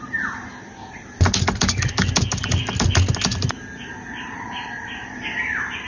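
Rapid computer-keyboard typing clicks for about two seconds, starting a little over a second in and stopping abruptly. Birds chirp before and after the typing.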